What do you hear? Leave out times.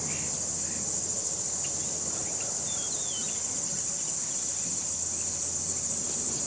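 Steady, high-pitched chorus of insects in the surrounding fields and woods, with a few faint bird calls now and then.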